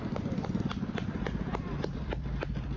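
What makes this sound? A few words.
small engine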